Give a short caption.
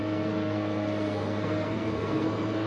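A JCB JS175 excavator's diesel engine and hydraulics run with a steady drone while it digs soil.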